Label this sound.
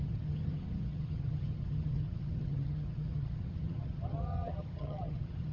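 dirt bike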